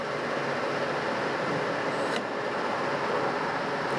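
A petrol pump nozzle's automatic shut-off clicks once about two and a half seconds in as a car's fuel tank is topped off after it has already shut off twice. A steady rushing noise runs underneath.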